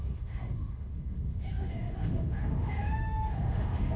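Distant voices of softball players and spectators calling out, drawn-out shouts strongest in the second half, over a steady low rumble of wind on the microphone.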